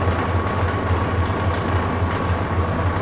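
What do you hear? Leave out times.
Steady low mechanical hum with a rapid flutter, unchanging throughout.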